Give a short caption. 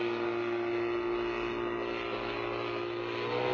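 Engine and propeller of a small gyrocopter flying overhead, a steady droning hum.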